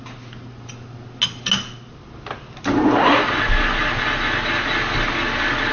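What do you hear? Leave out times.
A few sharp metallic clicks as a bronze bushing is clamped in a six-jaw lathe chuck.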